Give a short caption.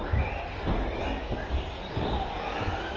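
Electric radio-controlled short-course trucks racing on an indoor carpet track: the motors whine, rising and falling in pitch as the trucks accelerate and brake, with several knocks as they land from jumps and hit the track.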